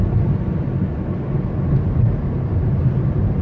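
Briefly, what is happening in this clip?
Steady low rumble of a car driving, heard from inside the cabin.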